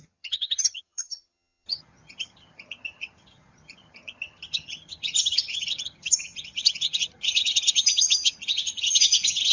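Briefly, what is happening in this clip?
European goldfinch calling.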